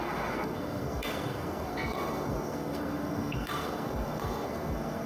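Badminton racket striking a shuttlecock: four sharp hits spaced about one to two seconds apart, over faint steady hall noise.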